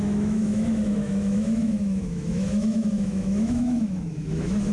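Brushless motors and propellers of a 5-inch FPV racing quadcopter whining steadily, recorded by the GoPro on board. The pitch wavers slightly up and down with the throttle and rises near the end.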